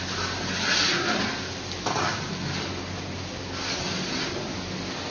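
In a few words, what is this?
wok stirring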